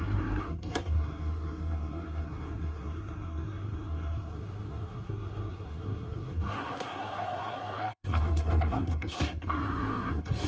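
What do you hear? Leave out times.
Cricut Maker 3 cutting machine running a debossing pass with its QuickSwap debossing tip: steady motor whirring with a low rumble, broken by clicks.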